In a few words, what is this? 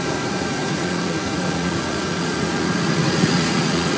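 otter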